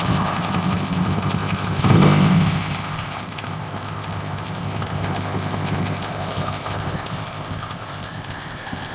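Hero Splendor motorcycle's single-cylinder four-stroke engine idling with a lot of mechanical noise, blipped briefly about two seconds in. The noise comes from the timing (cam) chain, which needs replacing.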